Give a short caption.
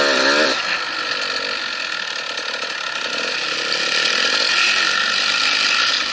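Off-road dirt bike engine heard from on board while riding, revving up and down with the throttle, its pitch climbing and falling several times.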